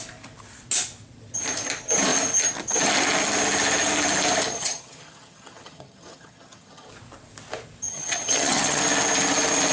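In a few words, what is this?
sewing machine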